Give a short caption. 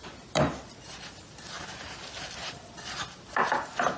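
Chopsticks stirring a wet flour-and-oatmeal mixture in a ceramic bowl, with quiet scraping against the bowl.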